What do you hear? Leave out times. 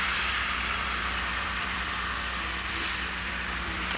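Steyr 9094 tractor's diesel engine running steadily under load while it pulls a three-furrow reversible plough through the soil, with a few faint clicks.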